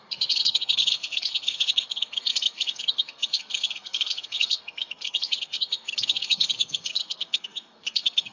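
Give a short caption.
A flock of European goldfinches twittering.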